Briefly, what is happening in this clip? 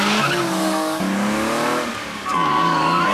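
Car engine accelerating hard through the gears.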